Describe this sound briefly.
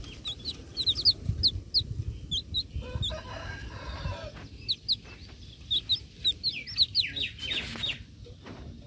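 Chicks cheeping from inside pipped eggs: many short, high peeps in quick runs.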